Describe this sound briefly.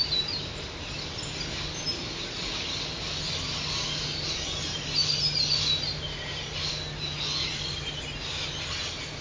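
Several wild birds calling and singing together: a busy chorus of short high chirps and quickly falling whistles, with a few louder phrases scattered through.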